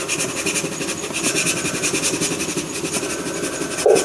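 Plastic applicator card rubbing faintly over a screen-protector film on a touchscreen in many small strokes, pushing an air bubble out toward the edge. A brief louder sound comes near the end.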